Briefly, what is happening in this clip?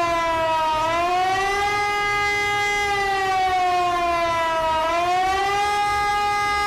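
A loud siren-like wail, one tone with a rich set of overtones. Its pitch climbs quickly, holds briefly.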